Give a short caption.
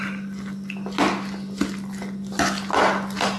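Metal spoon stirring and mashing sweetcorn kernels and egg in a ceramic bowl, with irregular scrapes and clinks against the bowl.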